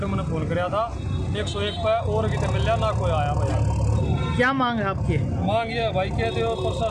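Men talking over steady road-traffic rumble, with a vehicle passing loudest in the middle.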